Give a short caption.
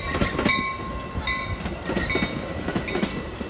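Metra push-pull commuter train passing close by: stainless bi-level gallery coaches rumbling and clicking over the rails.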